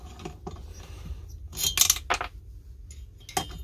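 Metal chainsaw engine parts handled on a workbench: scattered clicks and clinks, a louder metallic clatter about two seconds in, and a few more knocks near the end.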